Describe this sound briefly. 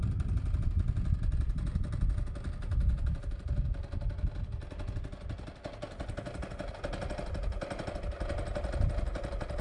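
Honda GX160 single-cylinder four-stroke engine on a walk-behind power trowel, running steadily at idle with a rapid putter.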